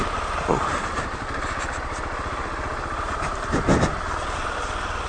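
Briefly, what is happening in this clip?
KTM 690 Enduro R's single-cylinder engine running steadily at low revs while riding.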